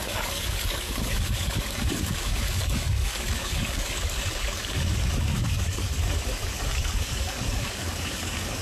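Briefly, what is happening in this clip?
Garden koi pond water trickling and splashing steadily, with irregular low rumbles underneath.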